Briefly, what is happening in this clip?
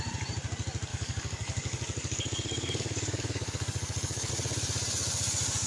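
A vehicle's engine running steadily, its firing heard as a fast, even pulse, as the vehicle travels along.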